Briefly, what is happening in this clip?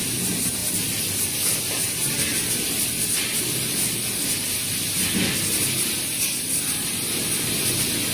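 Steady, loud din of a sewing workshop floor with machines running, hiss-like and without a clear rhythm.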